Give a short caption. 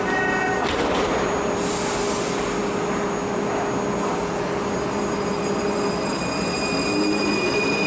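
Munich U-Bahn train departing.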